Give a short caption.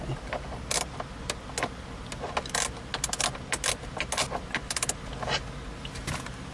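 Irregular metallic clicks and clinks of a hand tool and bolts as the bolts holding a car's dashboard trim panel are worked loose and taken out.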